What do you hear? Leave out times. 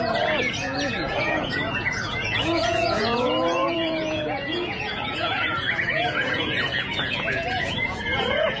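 Many caged white-rumped shamas (murai batu) singing at once, a dense overlapping chorus of quick whistles and chatter.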